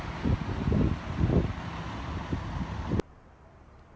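Wind buffeting the microphone in irregular low gusts over outdoor street noise, cutting off suddenly a little after three seconds to a much quieter background.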